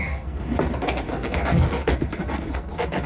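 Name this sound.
motorcycle seat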